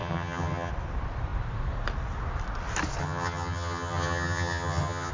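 Steady low rumble, like wind buffeting the microphone, with two short sharp knocks about one and a half and two and a half seconds in.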